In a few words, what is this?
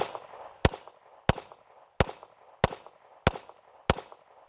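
pistol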